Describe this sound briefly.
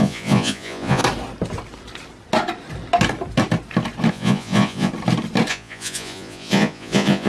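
Irregular clicks and small metal clinks of a Phillips screwdriver working screws out of a motherboard in a metal computer case, with handling noise from the chassis.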